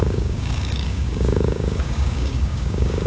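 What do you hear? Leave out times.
Tortoiseshell cat purring steadily while being stroked.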